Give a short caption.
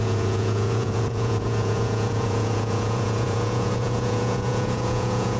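Towing motorboat's engine running steadily at speed, its pitch creeping slowly upward, over a steady hiss of wind and rushing water.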